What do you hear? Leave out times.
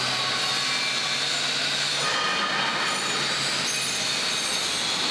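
Empty 2000-litre double sigma kneader running, its two sigma blades turning in the stainless trough under the drive gearbox: a steady mechanical running noise with a high whine that wavers slightly in pitch.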